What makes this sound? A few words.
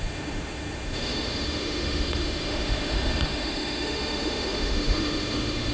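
hum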